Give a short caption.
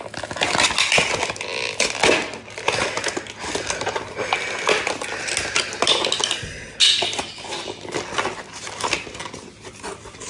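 A toy's plastic blister pack and cardboard backing being torn open by hand: irregular crinkling and tearing, with many sharp clicks as the plastic is bent and pulled apart.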